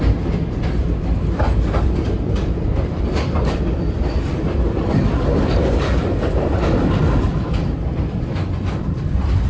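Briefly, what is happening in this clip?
Passenger train running on the track, heard from inside the rear carriage: a steady low rumble of wheels on rails, with irregular clicks and clacks.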